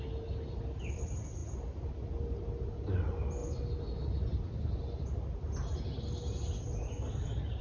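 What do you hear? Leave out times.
Wild birds singing.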